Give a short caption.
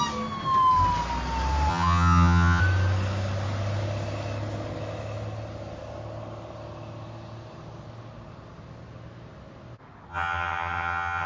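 Fire water tender's siren wailing, sweeping slowly up and down as it approaches and passes.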